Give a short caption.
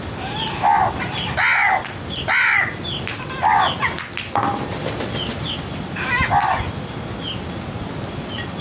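House crows cawing: a run of about eight harsh caws.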